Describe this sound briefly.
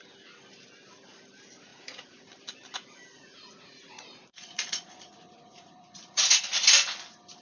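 Light clinks and knocks of hard objects being handled.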